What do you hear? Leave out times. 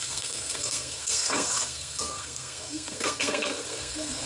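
Sliced onions sizzling in hot oil in a metal kadai, with a metal spatula stirring them and scraping and knocking against the pan in an irregular run of clinks.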